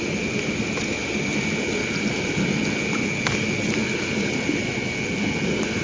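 Drizzle falling steadily, with one thin high tone held unchanged throughout and a couple of faint clicks.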